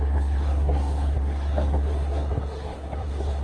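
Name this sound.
footsteps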